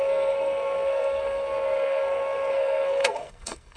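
Lippert electric tongue jack motor running with a steady whine as it lowers the trailer tongue, then stopping about three seconds in, its pitch falling briefly as it winds down, followed by a couple of sharp clicks.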